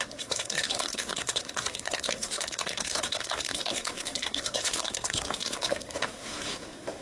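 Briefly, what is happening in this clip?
Plastic Poopsie Slime Surprise container being shaken hard by hand, with the watery slime mix sloshing inside amid rapid clicks.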